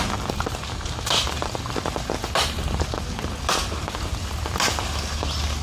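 Hand axe chopping into the thick branch of a storm-felled mango tree, with a sharp chop about once a second and small cracks and rustles between the strokes.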